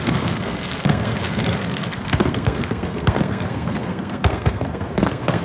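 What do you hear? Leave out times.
Aerial fireworks display.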